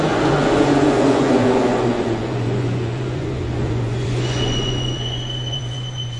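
Metro train pulling into a station and braking. The rumble of the wheels and running gear is loud at first and fades as the train slows, over a steady low hum. About four seconds in, a thin, high, steady brake squeal starts and holds as the train comes to a stop.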